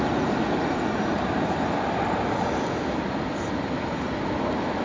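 Boeing 737-800's CFM56-7B turbofan engines on final approach, gear down: a steady rush of jet noise that slowly fades as the plane descends away.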